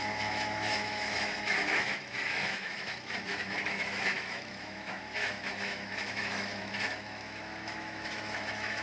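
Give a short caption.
Wood chipper-shredder with a 7 HP petrol four-stroke engine running steadily while branches are fed in, the blades chipping the wood in repeated crackling bursts. The engine note shifts a few times as the branches load it.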